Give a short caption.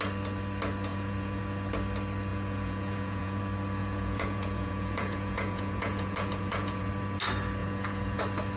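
Clicks of a Dell CRT monitor's front-panel menu buttons, pressed many times in irregular runs, over a steady electrical hum.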